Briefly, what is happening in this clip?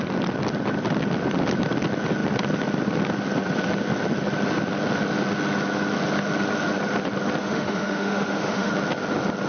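Microlight aircraft's engine and propeller droning steadily in cruise, heard from the cockpit with air rushing past.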